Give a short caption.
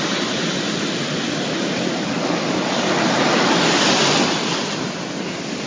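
Small waves breaking and washing up a sandy beach.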